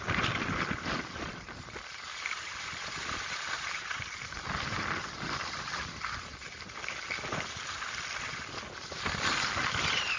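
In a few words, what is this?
skis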